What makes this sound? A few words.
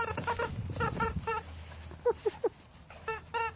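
dog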